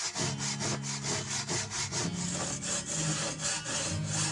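Japanese pull saw cutting through wood by hand, in quick, even rasping strokes about four a second.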